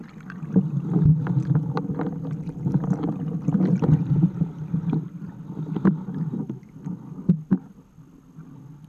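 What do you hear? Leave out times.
Water rushing past an underwater camera towed inside a trawl net, swelling and easing in surges, with scattered knocks and clicks.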